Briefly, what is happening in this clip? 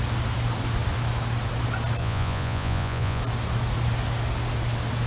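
Steady high-pitched chorus of insects, continuous with a slight pulsing, over a constant low hum and hiss.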